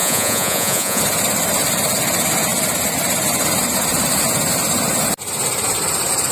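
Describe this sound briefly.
Malkit 997 combine harvester running steadily, its engine and header working through dry okra stalks.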